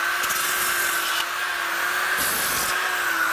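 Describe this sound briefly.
DeWalt electric disc sander running against a wooden board. Its motor tone wavers slightly in pitch as pressure on the wood changes, under a steady scratchy sanding noise.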